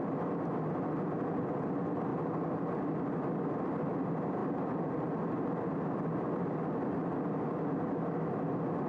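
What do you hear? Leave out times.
Jet airliner cabin noise in cruise: a loud, steady rush of engines and airflow heard from inside the cabin.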